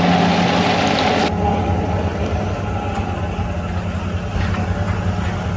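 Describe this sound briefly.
Steady hum of wastewater clarifier machinery with a hiss of moving water.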